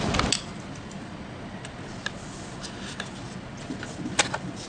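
A short burst of handling noise at the start, then scattered light clicks and taps, the sharpest about four seconds in, as a swivel bracket arm is handled and fitted against the back of a small display.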